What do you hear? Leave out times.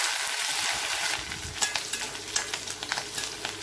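Curry leaves, smashed garlic and urad dal sizzling and spluttering in hot oil in an iron kadai as a tempering, stirred with a steel ladle, with a few sharp clicks.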